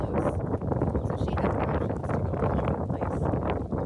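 Wind buffeting the microphone: a loud, uneven rushing noise.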